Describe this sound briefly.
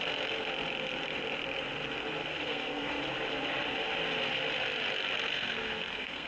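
1964 NASCAR V8 stock car engines running on the track, heard from an old record.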